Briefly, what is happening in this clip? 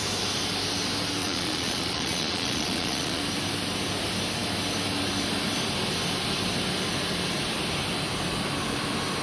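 Filament extrusion line machinery running: a steady rushing hiss over a low motor hum.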